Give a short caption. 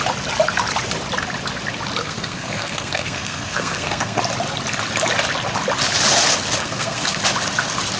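A dense crowd of fish churning and splashing at a pond's surface in a feeding frenzy: a continuous watery crackle of many small splashes.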